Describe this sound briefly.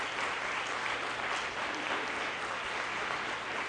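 Audience applauding, dense and steady.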